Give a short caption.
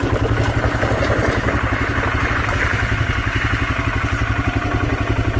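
Motorcycle engine running steadily at low speed, heard on board. Its exhaust makes an even, rapid pulsing beat, with a rushing riding noise over it.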